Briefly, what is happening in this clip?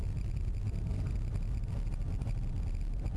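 A car driving steadily, heard from inside the cabin: a constant low rumble of engine and road noise, with the engine note rising and falling slightly.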